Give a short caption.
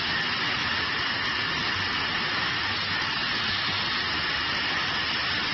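Automatic carton packing machine and bottle conveyor line running: a loud, steady machine noise with a high, even whine and no distinct knocks.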